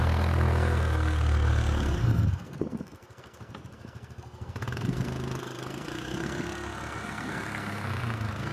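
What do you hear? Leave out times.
ATV engine pushing snow with a front-mounted plow, surging up and easing off over and over as the machine works back and forth.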